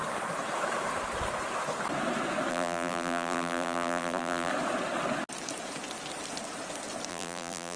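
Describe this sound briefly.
A shallow rocky stream running steadily.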